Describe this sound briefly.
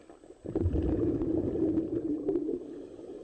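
Scuba regulator exhaust bubbles heard underwater.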